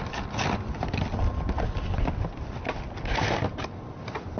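Cardboard and plastic blister packaging being torn open and handled: scattered sharp clicks and crackles, with a longer rustling rip about three and a half seconds in.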